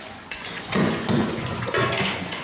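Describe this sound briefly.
Crockery and cutlery clattering as they are handled: an irregular series of knocks and clinks, some with a short ringing tail.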